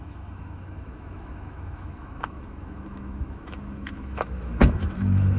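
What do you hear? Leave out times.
Boot lid of a BMW 320i saloon being shut.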